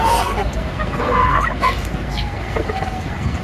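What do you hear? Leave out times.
Bantam chickens clucking and calling.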